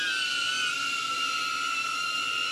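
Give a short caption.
DJI Avata cinewhoop drone's ducted propellers whining in flight.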